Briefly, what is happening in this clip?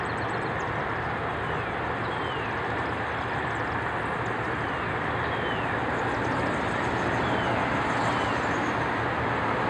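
Steady distant city traffic noise heard over the skyline.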